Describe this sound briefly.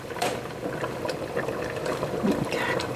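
Potatoes boiling in water in a large soup kettle, a faint bubbling with small pops and ticks.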